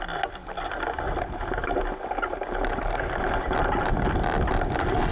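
Bicycle under way: wind buffeting the microphone with rattles and clicks, growing louder, and a sharp click about half a second in.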